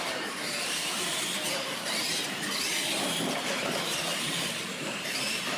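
Radio-controlled monster trucks racing on a concrete floor: motors and gears whining up and down with the throttle, tyres scrubbing, and knocks as the trucks come down off the ramps.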